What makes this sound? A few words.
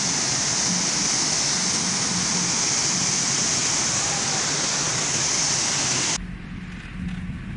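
waterfall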